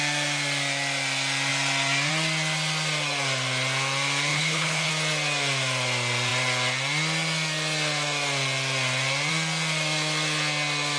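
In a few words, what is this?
chainsaw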